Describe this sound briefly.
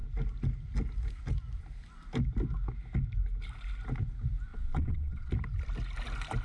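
Lake water slapping and splashing against the nose of a stand-up paddleboard as it is paddled through light chop, heard close up at the waterline with a heavy low rumble of water and wind.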